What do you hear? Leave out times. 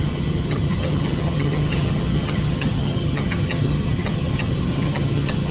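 Antique Black Forest eight-day train-style cuckoo clock ticking steadily, its ticks evenly spaced over a low, steady hum.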